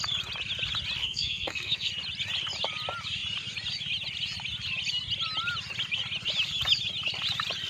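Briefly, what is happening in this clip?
A flock of baby chickens peeping, with many high, rapid chirps overlapping without a break.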